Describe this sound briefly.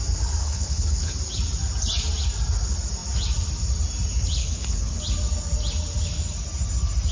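Outdoor ambience.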